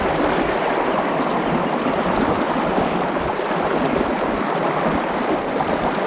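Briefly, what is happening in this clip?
Steady rush of flowing river water close to the microphone.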